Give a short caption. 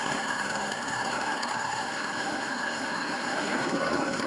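Bench pillar drill running, its twist bit boring through steel box section held in a machine vice.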